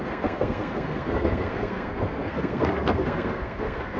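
Wind buffeting the microphone: an uneven, rumbling hiss.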